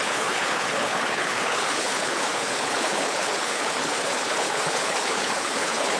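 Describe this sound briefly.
Steady rush of a trout stream's flowing water and falls, with no other sound standing out.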